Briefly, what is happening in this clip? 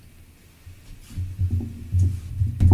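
Typing on a computer keyboard.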